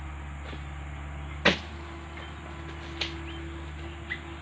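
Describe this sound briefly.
A few sharp cracks from a long-poled harvesting sickle cutting into oil palm fronds.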